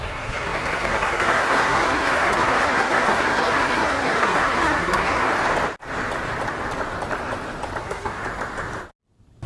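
Audience applauding, swelling over the first second or so and then holding steady. A sudden break about six seconds in, after which the applause goes on more quietly and stops shortly before the end.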